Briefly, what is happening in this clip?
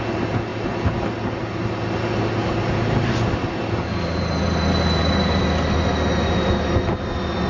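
Honda Gold Wing motorcycle riding at road speed: a steady engine hum under wind and road noise, its low note changing pitch a few times.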